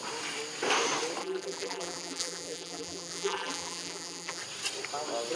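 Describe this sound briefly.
Indistinct voices in the background, coming and going in short phrases, over a steady high-pitched insect buzz.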